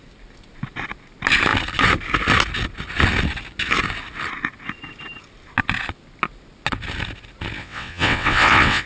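Rustling and crackling of dry leaves and twigs as something moves through undergrowth, in irregular spells with sharp snaps.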